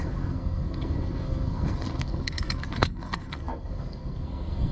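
Steel recovery chain and its grab hook clinking and rattling as they are handled on the asphalt, a quick cluster of metallic clinks about two seconds in with the sharpest a second later. Under it the tow truck's engine runs steadily.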